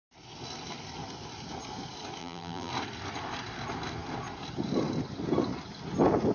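Steam traction engine running, with a steady mechanical background. From about five seconds in come a few louder exhaust puffs, roughly two-thirds of a second apart.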